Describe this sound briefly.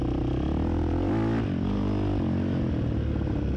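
KTM dirt bike engine running loud under way on a trail, its revs rising and falling with the throttle.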